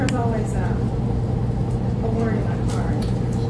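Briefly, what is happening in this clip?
Indistinct speech over a steady low hum that runs unbroken underneath.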